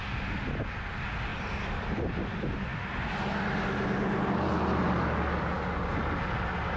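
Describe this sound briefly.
Wind rushing over the microphone of a bicycle-mounted action camera while riding, with motor traffic passing on the highway beside the bike.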